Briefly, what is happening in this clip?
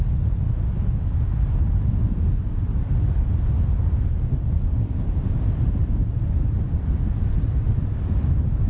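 Steady low rumble of wind buffeting the microphone of a car-mounted GoPro, over the road noise of the moving car.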